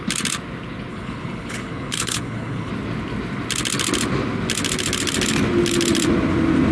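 Chichibu Railway 6000 series electric train approaching, its rumble growing steadily louder with a steady hum coming in during the second half. Over it, about six short bursts of rapid clicks: camera shutters firing in continuous-shooting bursts.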